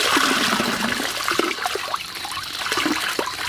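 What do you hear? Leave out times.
Water from a garden hose running and splashing into a basin, steady and continuous.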